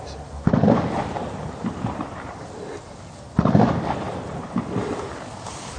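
Three sharp low thumps, roughly three seconds apart, each trailing off in a fading rumble.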